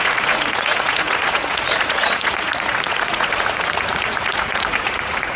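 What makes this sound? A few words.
applause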